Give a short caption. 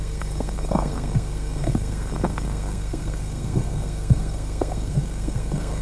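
Footsteps of several people walking on a wet gravel-and-mud track.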